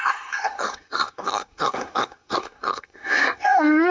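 A woman laughing hard. A high-pitched voiced laugh turns into a quick run of breathy huffs, about five a second, and another voiced laugh rises and falls near the end.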